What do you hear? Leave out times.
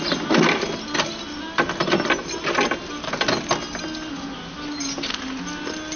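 Clinking and clattering of small hard objects being handled.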